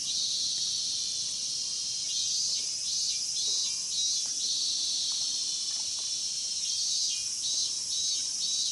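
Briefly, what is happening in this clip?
Insects shrilling.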